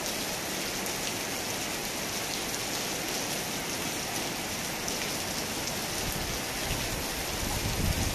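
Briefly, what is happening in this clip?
Heavy rain pouring steadily onto a concrete yard and tiled roofs, a dense even hiss.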